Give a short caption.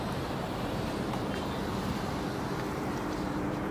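Steady road noise of a car on the move.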